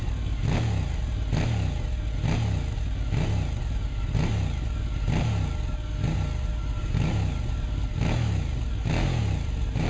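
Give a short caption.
Sport motorcycle engine revved hard through twin carbon-fibre silencers.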